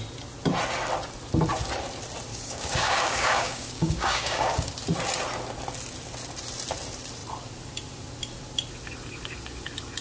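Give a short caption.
Metal utensils clinking and scraping against a small ceramic ramekin as a gochujang and soy sauce is stirred.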